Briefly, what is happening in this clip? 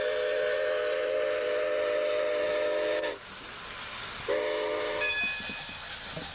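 Chime steam whistle of Pere Marquette 1225, a 2-8-4 Berkshire steam locomotive, blowing a series of blasts: a long blast, two short ones.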